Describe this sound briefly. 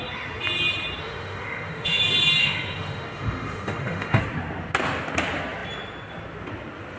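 A few short, high squeaky chirps.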